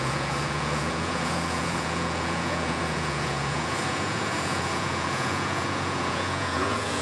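Engine of a modified competition 4WD running steadily as it crawls through a rutted gully; its low note changes and eases about four seconds in.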